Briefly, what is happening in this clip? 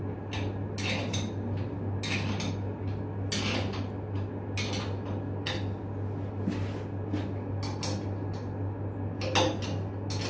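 Steel spanners and bolts clinking and tapping irregularly against the flanged joint of a fire-pump gate valve as it is worked on, a few sharper clanks among lighter clicks, over a steady low hum.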